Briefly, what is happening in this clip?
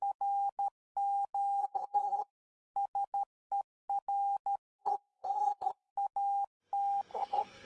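Morse code.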